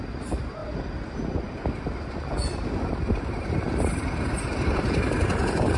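Diesel-hauled passenger train running beneath: a steady low rumble of rolling stock with scattered clicks of wheels over rail joints, growing gradually louder toward the end.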